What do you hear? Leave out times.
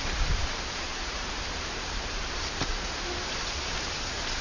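Outdoor wind: a steady rustling hiss.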